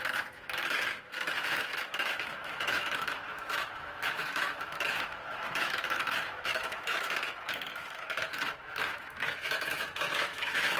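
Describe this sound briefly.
A handful of glass marbles rattling and clicking down a plastic marble run and spinning round its funnel bowls.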